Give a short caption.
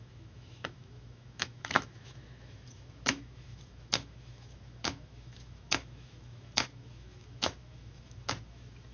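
Trading cards being handled and set down one after another.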